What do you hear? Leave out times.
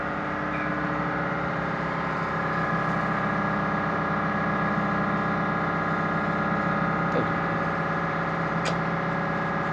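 A machine running steadily with a hum of several steady tones and a slow, regular pulse in its low end, with a few light clicks over it.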